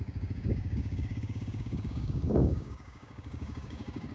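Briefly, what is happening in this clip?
Royal Enfield Himalayan's single-cylinder engine running as the motorcycle rides past.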